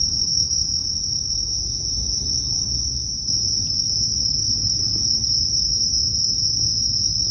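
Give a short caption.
Crickets trilling at night in a continuous, steady, high-pitched chorus.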